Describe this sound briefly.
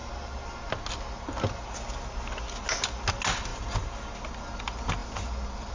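Plastic clicks and snaps from a laptop palmrest's clips being pried and worked loose from the bottom case.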